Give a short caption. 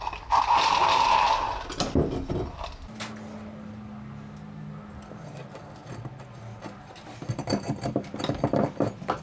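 Metal parts and hand tools clinking and knocking on a workbench: a long irregular series of sharp taps and clicks.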